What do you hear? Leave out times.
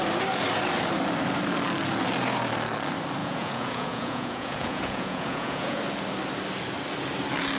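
A full field of street stock race cars racing, many engines at full throttle together.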